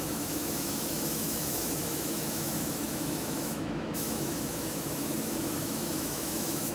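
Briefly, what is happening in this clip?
Gravity-feed spray gun hissing steadily as it lays a first coat of red paint on an MGB body.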